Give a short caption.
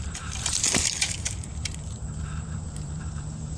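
Metallic clicks and jangling as a fish grip and fishing tackle are handled.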